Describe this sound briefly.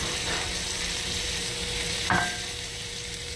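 Cereal-crusted French toast slices sizzling steadily in melted butter in a skillet.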